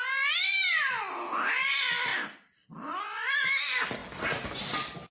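Cat yowling: two long, drawn-out meows, each rising and then falling in pitch. The second trails into a noisy rustle that cuts off suddenly.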